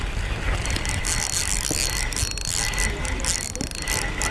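Spinning reel being cranked steadily, its gears whirring and rasping as line is reeled in with a hooked trout on.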